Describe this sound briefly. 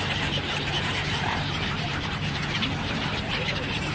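Large mixed flock of waterfowl (mute swans, mallards and gulls) calling in a dense, steady chatter.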